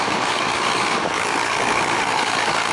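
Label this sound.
tractor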